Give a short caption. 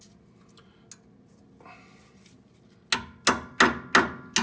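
A steel retaining clip being tapped home onto a brake hose bracket with a metal tool.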